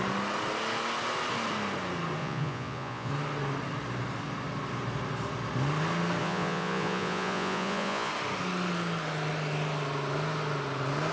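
Willys jeep engine working under load as the jeep pushes through a deep, muddy water hole, the revs rising and falling several times: up and held for a couple of seconds about halfway through, then dropping and wavering.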